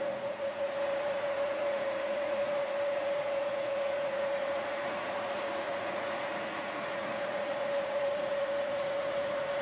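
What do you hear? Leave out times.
Shop vac running steadily with a constant whine over a rush of air, pulling sawdust through its hose and a cyclone dust separator.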